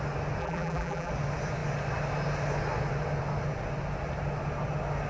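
Jet airliner engines running, a steady rumble with a constant low hum that neither rises nor falls.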